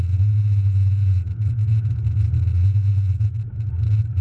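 Rally car's engine heard from inside the cabin, running hard at speed, with brief dips in loudness about one and a half seconds in and again near the end as the driver lifts off or changes gear.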